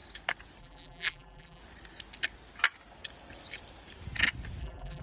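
Eating sounds: irregular short clicks and smacks of chewing sausage, roughly two a second. A low rumble joins about four seconds in.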